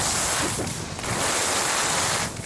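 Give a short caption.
Wind buffeting the camera microphone together with skis hissing and scraping over packed snow during a downhill run.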